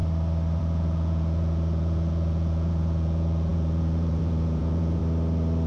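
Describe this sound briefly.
Light aircraft's piston engine and propeller droning steadily, heard inside the cabin.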